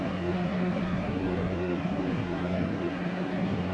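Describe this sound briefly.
Electric fan running steadily on a strong setting: a constant rush of air over a steady low motor hum.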